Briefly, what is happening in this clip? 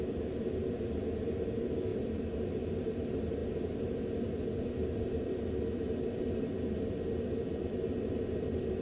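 Steady, unchanging rumble of cockpit noise inside a U-2 in high-altitude flight: the jet's engine and airflow heard through the canopy.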